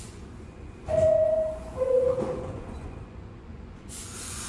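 A New York City R62-family subway car's two-tone door chime, a high note then a lower one, signalling that the doors are about to close. Near the end a steady hiss sets in as the train gets ready to move off.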